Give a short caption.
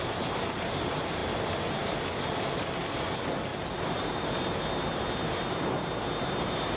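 Packaging-line conveyors and automated handling machinery running steadily, giving a dense, continuous factory noise with a faint high whine on top.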